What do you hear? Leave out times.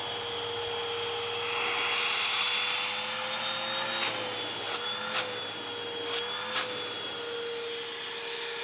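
Two vacuum cleaner motors. One runs steadily with a high whine.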